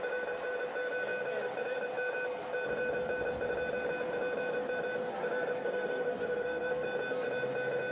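Morse code (CW) sent at about 30 words per minute: a single steady-pitched beep keyed on and off very rapidly, played from a ham radio. Scattered clicks of manual typewriter keys sound over it as the code is copied.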